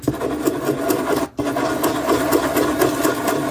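Gel pen scribbled rapidly back and forth on paper, a steady rasping run with a short break about one and a half seconds in, to get the ink flowing from a new, never-used Pilot G2.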